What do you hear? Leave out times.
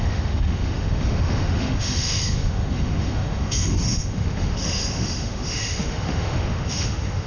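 Empty autorack freight cars rolling slowly past with a steady low rumble of steel wheels on the rails.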